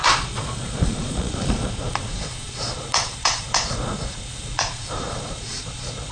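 Chalk tapping on a chalkboard in short drawing strokes: a few sharp, separate clicks, with three in quick succession about two and a half seconds in.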